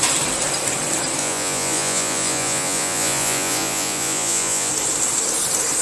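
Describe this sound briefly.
Tablet foil-wrapping machines and their conveyor line running: a steady mechanical hiss with a constant thin high whine over it.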